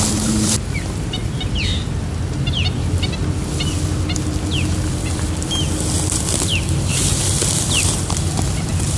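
Birds calling: short, downward-sliding chirps repeated every second or so over a steady low hum. A hiss cuts off about half a second in.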